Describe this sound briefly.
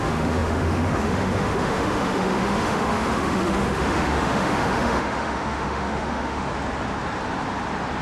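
City street traffic: vehicles passing and running on a road, a steady wash of noise.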